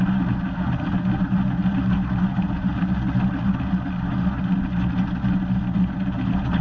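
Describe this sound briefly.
15-inch gauge steam locomotive 'Northern Rock' running along the line: a loud, steady rumble of the engine and its wheels on the track, without letting up.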